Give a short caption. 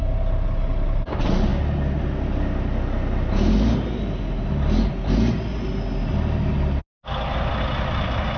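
Caterpillar C13 diesel of a Kenworth T800 dump truck started with the key and running, heard from inside the cab.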